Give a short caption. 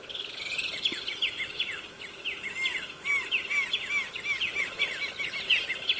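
Rufous-winged antshrike singing.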